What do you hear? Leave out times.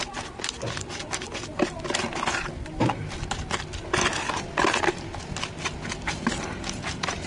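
A metal spoon stirring and mashing thick wet clay paste in a plastic tray, making wet stirring sounds with many quick clicks and taps of the spoon.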